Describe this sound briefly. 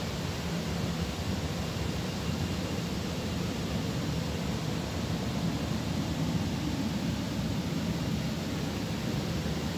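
Steady rushing water, a constant even hiss with no breaks or changes.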